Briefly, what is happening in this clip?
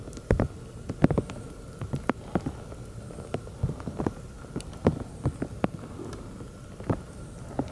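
Hailstones hitting rock and dry grass close to the microphone.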